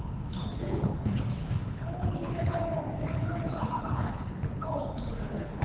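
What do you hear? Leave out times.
Basketball bouncing on a hard court during play, the thuds coming at irregular intervals, with players' voices calling out over them.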